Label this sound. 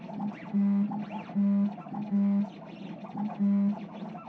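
stepper motor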